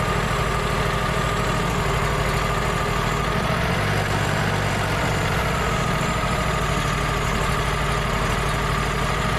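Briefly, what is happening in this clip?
Wood-Mizer LT35 sawmill's engine running steadily, driving the hydraulic pump while the log turner and clamps move the log. A whine rises and falls a few times as the hydraulics take load.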